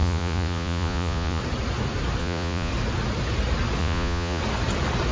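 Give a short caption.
Heavy thunderstorm rain falling steadily, an even hiss of drops.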